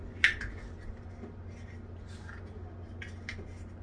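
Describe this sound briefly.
Small clicks and taps of a plastic pregnancy test stick being handled.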